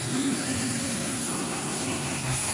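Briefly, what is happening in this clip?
Modified John Deere pulling tractor's engine running hard under load as it drags a weight-transfer sled.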